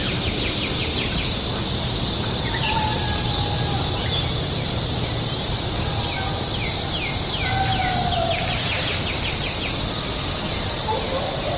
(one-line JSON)
{"title": "Disc Golf Course, Mississinewa Lake State Recreation Area, Peru, IN, USA - Campground sounds, Mississinewa Lake", "date": "2020-07-18 20:40:00", "description": "Sounds heard at the disc golf course, Mississinewa Lake State Recreation Area, Peru, IN 46970, USA. Part of an Indiana Arts in the Parks Soundscape workshop sponsored by the Indiana Arts Commission and the Indiana Department of Natural Resources. #WLD 2020", "latitude": "40.69", "longitude": "-85.95", "altitude": "236", "timezone": "America/Indiana/Indianapolis"}